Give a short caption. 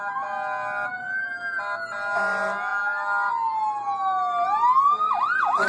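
Several emergency-vehicle sirens from police vehicles and fire engines sounding at once: slow wails rising and falling overlap with fast yelping sweeps. Short horn blasts cut in repeatedly.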